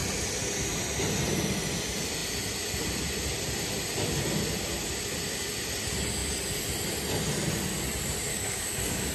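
Steady rushing hiss of running factory machinery, even and unbroken, with no distinct strokes or rhythm.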